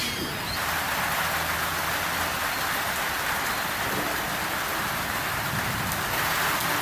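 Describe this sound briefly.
Steady heavy rain hissing during a thunderstorm, with an uneven low rumble underneath.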